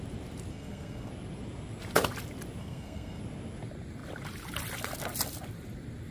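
A single sharp knock about one and a half seconds in, then a short run of lighter clicks and clatters about a second later, over a steady low rumble.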